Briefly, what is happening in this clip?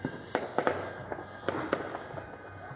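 Fireworks going off.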